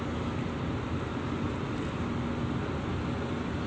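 Airbus A320-200ceo passenger cabin noise in cruise flight: a steady low rush of airflow and engine noise, with a faint steady drone tone in it.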